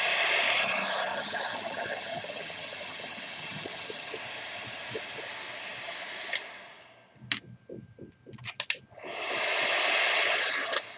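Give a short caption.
Hot-air heat gun blowing while shrinking heat-shrink tubing on wire joints.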